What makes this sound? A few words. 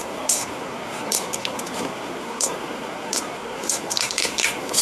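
nail charms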